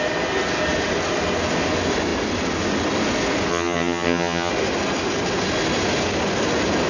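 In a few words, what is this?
freight train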